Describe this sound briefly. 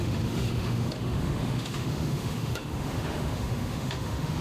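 Metal spatula clinking and scraping against a wok as shrimp, onion and greens are stir-fried, in many short scattered strokes over a steady low rumble.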